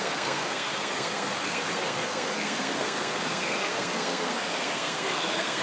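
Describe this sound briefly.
Steady hiss of background ambience with no distinct events, and a few faint, short high chirps scattered through it.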